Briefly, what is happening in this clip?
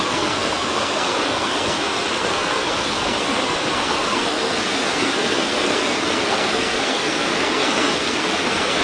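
Steady rushing outdoor background noise with no distinct events.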